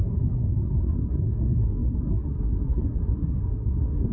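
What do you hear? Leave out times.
Steady low rumble of a vehicle driving along a road, engine and tyre noise.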